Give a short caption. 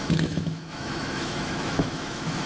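A cardboard shipping box being handled and moved on a table: scattered knocks and scrapes over a steady background hum.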